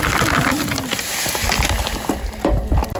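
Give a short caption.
A utensil clacking and scraping against a stainless steel pot while mashed potatoes are stirred.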